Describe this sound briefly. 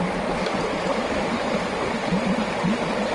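Shallow mountain stream running over stones, a steady wash of water.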